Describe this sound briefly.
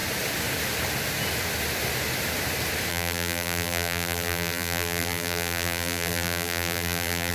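Steady rushing noise of flowing water, even and unbroken.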